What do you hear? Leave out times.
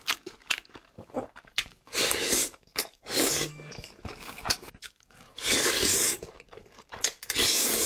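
Close-miked eating: wet chewing and lip smacking of a mouthful of saucy meat and rice.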